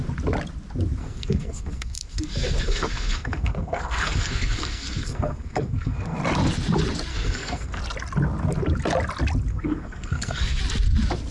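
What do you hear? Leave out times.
Water lapping and slapping against the hull of a small drifting boat, with irregular knocks and clicks and wind rumble on the microphone.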